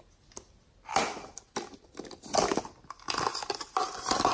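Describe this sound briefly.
Hands handling slime-making supplies on a tray: scattered small clicks and taps of plastic pens and caps.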